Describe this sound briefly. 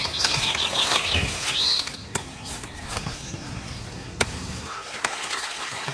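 Birds singing, with a few sharp chops of a large knife cutting into a banana plant's stalk.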